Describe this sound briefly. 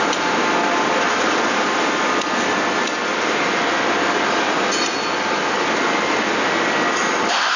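A 16-ton hydraulic closed-die forging hammer and its hydraulic power unit running with a steady hum and whine.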